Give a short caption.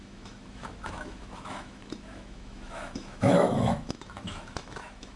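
Cat and small dog squabbling over a pet bed: a few short growls.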